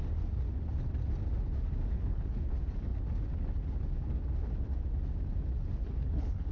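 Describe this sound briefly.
Steady low rumble of a Volkswagen Kombi motorhome driving along a city road, heard from inside the cab: engine, tyre and wind noise with no pauses or changes.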